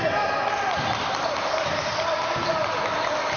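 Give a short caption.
Basketball bouncing on a hardwood gym court during play, mixed with unclear voices of players and spectators, echoing in a large gym hall.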